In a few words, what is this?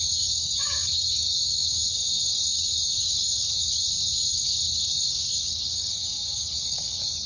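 insects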